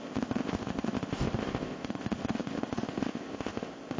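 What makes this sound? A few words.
fireworks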